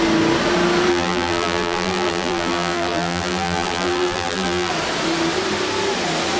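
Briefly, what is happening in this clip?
Diesel pulling-tractor engine at full power, its pitch wavering.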